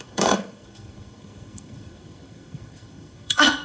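A woman's short breathy exclamation, "ah", about half a second in, then near silence, and the start of a spoken "oh" near the end.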